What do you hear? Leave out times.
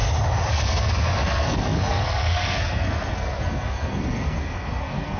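Aircraft engines of a plane passing close by.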